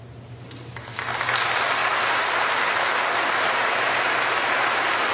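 Audience applause that breaks out about a second in after a short hush, then holds steady.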